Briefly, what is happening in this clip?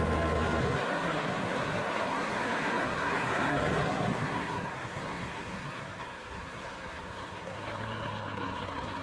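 Tractor engine running hard under load, its pitch wavering.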